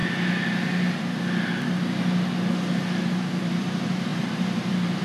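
A steady low-pitched hum with a faint hiss above it.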